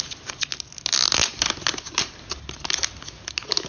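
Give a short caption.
Protective plastic film being peeled off the cylindrical body of an Amazon Echo speaker: crinkling and crackling.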